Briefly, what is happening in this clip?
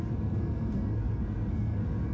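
Boeing 737-800's CFM56-7B turbofan engines heard from inside the cabin at low taxi power: a loud, steady low rumble with a thin whine running through it, the jet rolling slowly over concrete.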